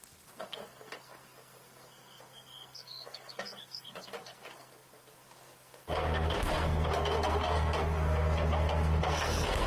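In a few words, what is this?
post driver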